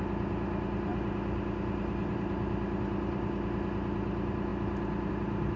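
Truck diesel engine idling steadily, an even hum that does not change.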